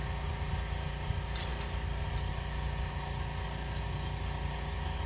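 Steady low mechanical drone of a running machine or engine, with a couple of faint metallic clinks of hand tools on the valve train about one and a half seconds in.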